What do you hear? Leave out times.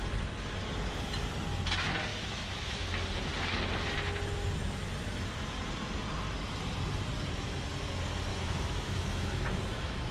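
Volvo EWR150E wheeled excavator's diesel engine running steadily under working load, with a hydraulic whine that rises and falls now and then.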